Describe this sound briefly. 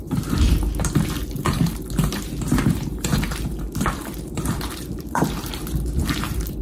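Hands kneading raw chicken pieces coated in spice powder in a stainless steel bowl: irregular wet squelching and slapping, with a few sharper knocks.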